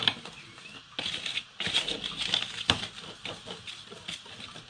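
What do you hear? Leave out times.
Wire whisk mixing flour and other dry ingredients in a plastic tub.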